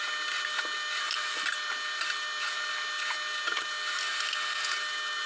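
Thin carbon-fibre frame plates and camera-mount pieces clicking and scraping against each other as they are handled and forced into tight slots: about a dozen sharp, irregular clicks over a thin hiss with faint steady high tones and no low end.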